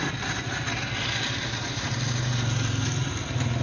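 Electric countertop blender running, blending a green mint drink with ice into a smooth froth. Its motor gives a steady hum with a grinding rush that brightens from about one and a half seconds in.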